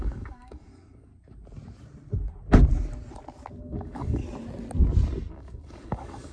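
Handling noise from a camera being moved around inside a parked car: irregular bumps, rubs and rustles, the loudest thump a little over two and a half seconds in.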